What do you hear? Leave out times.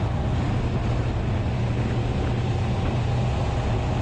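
650cc sportbike engine running steadily at road speed, heard through heavy wind noise on the microphone.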